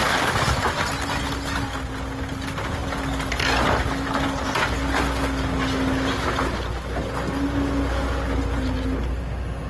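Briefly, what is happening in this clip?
Caterpillar excavator running with a steady engine-and-hydraulic hum while it tears into a wood-frame house.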